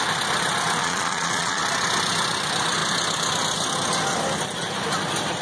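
1953 Allis-Chalmers B tractor's four-cylinder engine running steadily at low speed as it drives slowly past.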